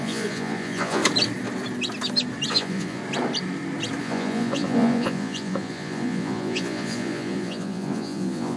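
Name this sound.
chick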